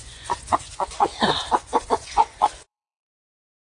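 Hen clucking, a quick run of short clucks at about five a second, while she is held and her legs are scrubbed. The sound cuts off suddenly about three seconds in.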